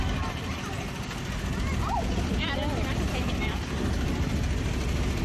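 Steady low engine rumble of the vehicle hauling a covered hay wagon, with brief voices and short calls from the riders over it, the loudest at the start and around the middle.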